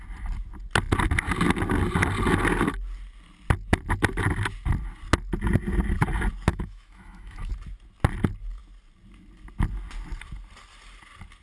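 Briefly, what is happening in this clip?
Hockey stick blade and skates scraping and knocking over rough ice, heard through a camera mounted on the stick.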